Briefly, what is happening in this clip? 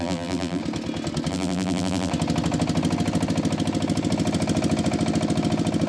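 A boat's motor running steadily, heard from on board.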